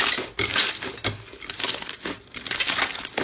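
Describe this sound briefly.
Hands squeezing and pressing slime, giving irregular bursts of squishing, crackling and popping.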